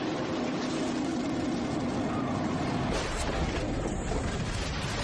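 Surface-to-air missile in flight, a loud steady rushing noise, giving way to a deeper rumble about three seconds in.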